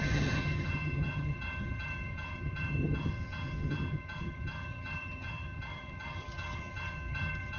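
Grade-crossing warning bell ringing in an even, steady rhythm while the flashers are still active, over a low rumble of the train.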